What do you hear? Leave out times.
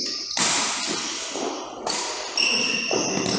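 Badminton rally.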